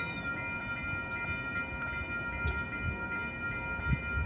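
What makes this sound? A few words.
crossing bell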